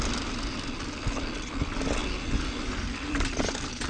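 Wind buffeting the microphone and mountain bike tyres rolling fast over dirt and rock, with scattered knocks and rattles from the bike on rough ground.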